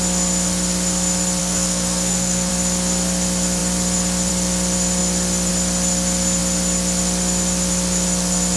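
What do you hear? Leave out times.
Steady electrical mains hum made of several unchanging tones, the strongest a low one, over faint hiss.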